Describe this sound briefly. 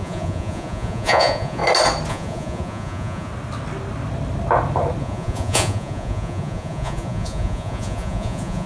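Porcelain tea cups and teaware clinking and knocking as they are handled and set down on the table, in a few separate knocks.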